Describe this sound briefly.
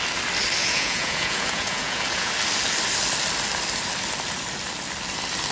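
Hot, freshly baked baklava sizzling as cooled sugar syrup is ladled over it.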